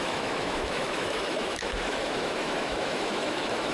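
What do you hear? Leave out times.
Mountain stream flowing steadily, a constant rush of water.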